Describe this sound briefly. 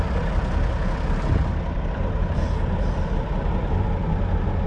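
Praga V3S trial truck's diesel engine running under load as the truck crawls over rough, muddy ground.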